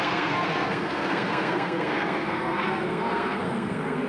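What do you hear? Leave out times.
Two Sukhoi Su-30 fighter jets passing overhead.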